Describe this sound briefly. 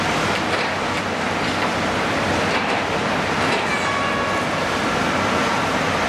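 Steady din of a CAT 320DL hydraulic excavator's six-cylinder diesel engine running under load as it digs and swings its bucket through mud, mixed with city traffic noise.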